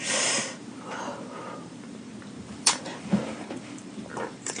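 Close-miked eating sounds: a short breath near the start, then scattered wet mouth clicks and smacks as a sauced shrimp is bitten into and chewed near the end.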